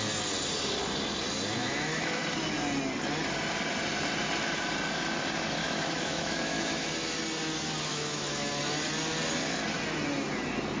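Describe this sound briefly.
A steady, loud engine and traffic rumble.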